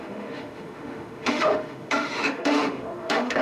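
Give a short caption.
Metal ladle stirring soaked lentils and boiled beans in an aluminium pressure cooker, scraping and clinking against the pot in irregular clatters.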